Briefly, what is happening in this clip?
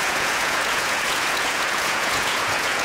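A large audience applauding loudly and steadily, in response to the close of a rallying line in a speech.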